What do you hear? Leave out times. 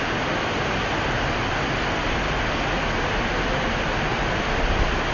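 Steady rain falling on corrugated sheet roofing and clay roof tiles: an even, unbroken hiss.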